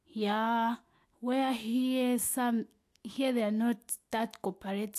Lake View, Sinazongwe, Zambia - Theres a big difference for the women across the lake...
The interview with Nosiku Mundia was recorded shortly after her return from Binga where she accompanied Maria Ntandiyana and Cleopatra Nchite, two representatives of Sinazongwe women clubs on a visit to the women’s organisation Zubo Trust. Nosiku is still excited. As for the other two women, it was her very first international journey into unknown territory... in the interview, Nosiko reflects on her role as the record-keeper, the one who documents the event in service for the others to assist memory and for those back home so even they may learn by listening to the recordings. Here i ask her about any differences in the lives of women she may have noticed...
the entire interview with Nosiku is archived here: